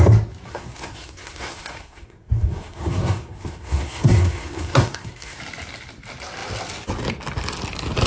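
Clear plastic bag crinkling and a cardboard TV carton being handled during unpacking, with several dull thumps against the box, the loudest about half a second in.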